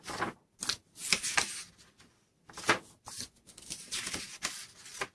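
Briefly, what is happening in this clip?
Printed paper sheets being handled and turned over, rustling and swishing in repeated spells.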